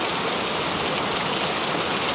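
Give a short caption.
Steady rain falling: a constant, even hiss of many drops that never lets up.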